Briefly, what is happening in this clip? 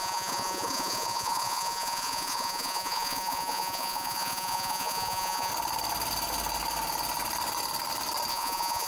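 Small gas-fired model stationary steam engine running steadily at low boiler pressure, a fast, even mechanical beat with a steady high tone under it. The engine is running smoothly and quietly, its flywheel true.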